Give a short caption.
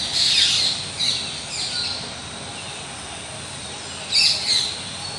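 Many birds chirping and calling together in short, quick phrases.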